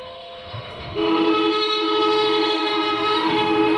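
Diesel locomotive air horn sounding as the train approaches: a fainter steady tone at first, then about a second in a loud, long chord of several notes held steadily.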